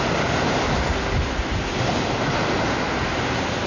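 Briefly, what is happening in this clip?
Ocean surf: small waves breaking and washing up a sandy beach, a steady rushing noise, with some wind on the microphone.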